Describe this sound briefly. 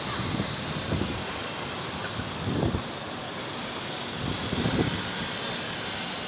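Wind buffeting the microphone in gusts over a steady hiss of outdoor city ambience.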